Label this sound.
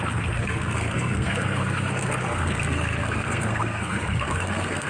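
floodwater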